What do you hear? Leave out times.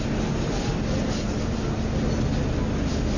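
Tea factory processing machinery running: a loud, steady mechanical din with a low hum underneath.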